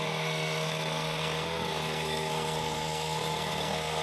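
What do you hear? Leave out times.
Backpack brush cutter's engine running steadily at working speed while its nylon-line trimmer head cuts grass. The engine speed wavers slightly a few times.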